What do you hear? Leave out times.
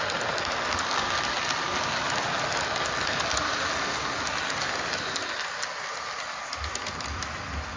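HO-scale Electrotren S-114 high-speed EMU model running along the track: a steady rushing rumble of wheels on rail, dotted with small irregular clicks.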